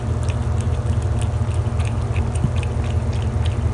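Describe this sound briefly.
A cat lapping water from a stainless steel bowl with its tongue: a quick, steady series of small wet clicks, over a steady low hum.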